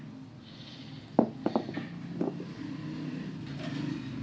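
A motor vehicle engine running steadily in the background, getting somewhat louder past the middle, with a quick cluster of four sharp knocks about a second and a half to two seconds in.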